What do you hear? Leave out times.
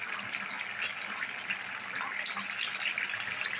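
Chicken and potato curry cooking in an open kadai: a steady sizzling hiss of the thick gravy with small scattered pops and bubbles.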